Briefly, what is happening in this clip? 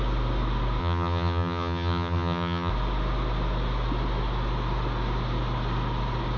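Diesel engine of an old piece of heavy equipment running steadily on its first run after an oil and filter change.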